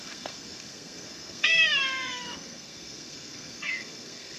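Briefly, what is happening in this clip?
Calico cat meowing.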